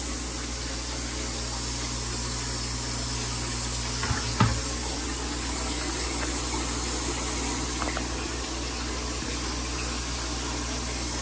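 Steady hum of aquarium pumps with moving water, and two short knocks about four and a half seconds in.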